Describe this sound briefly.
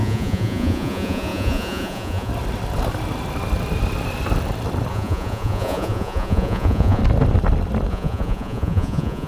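Motor vehicle engines running.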